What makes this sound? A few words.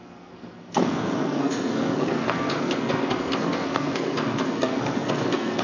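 perforating machine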